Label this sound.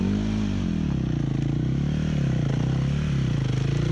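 motorcycle engine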